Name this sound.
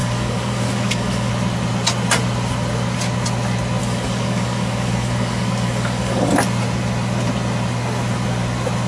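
electric fan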